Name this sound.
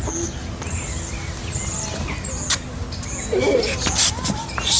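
bird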